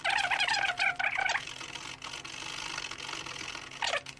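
Hand track saw cutting across a Märklin C-track piece. Its back-and-forth strokes squeal in a quick even rhythm of about three strokes a second for the first second and a half, then give way to a softer scraping hiss, with one more short stroke near the end.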